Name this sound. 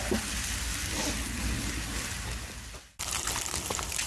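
frying pan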